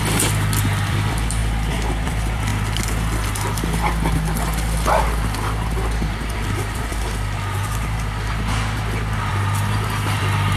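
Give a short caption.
Cane corsos' paws scuffing and thudding on dry dirt as they dash after a laser dot, with scattered short clicks, over a steady low hum.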